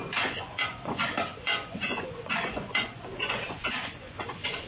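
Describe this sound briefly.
Metal spatulas tapping, clicking and scraping on a flat steel griddle as pieces of pork offal are cut and turned.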